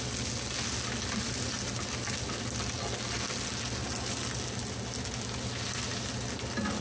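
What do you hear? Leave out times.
Fried rice sizzling in a frying pan while a wooden spatula and a metal spoon stir and turn it, with scattered clicks and scrapes of the utensils against the pan.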